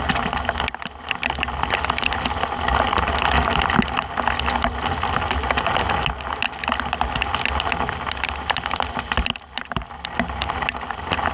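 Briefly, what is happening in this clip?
Rain falling, with drops striking close to the microphone as a dense stream of irregular sharp ticks over a steady hiss.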